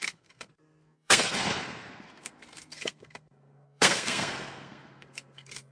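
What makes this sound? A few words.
rifle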